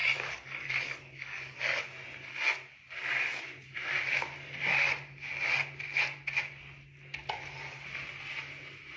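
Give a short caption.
Fingers working shampoo lather through short, kinky hair: an irregular run of wet squishing and crackling rubs.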